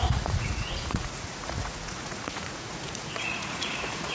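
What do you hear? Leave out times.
Rain falling on a wet asphalt road.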